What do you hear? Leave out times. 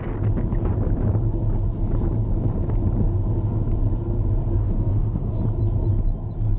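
Steady wind rumble on the microphone of a camera riding on a moving bicycle, mixed with the hum of tyres rolling on pavement.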